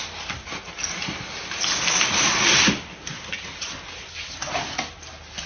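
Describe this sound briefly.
Recycled honeycomb cardboard panels being handled and slotted into each other: scattered knocks, taps and rubbing.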